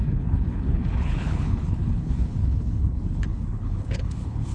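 Steady low rumble of a vehicle heard from inside its cabin, with a few faint clicks.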